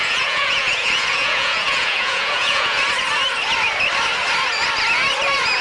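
A king penguin colony calling, crowded with downy chicks: a dense, continuous chorus of many overlapping wavering, whistling calls.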